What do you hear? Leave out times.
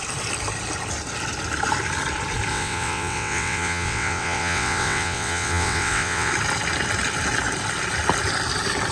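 Water running from a garden hose into a plastic basin, a steady splashing pour as the basin fills.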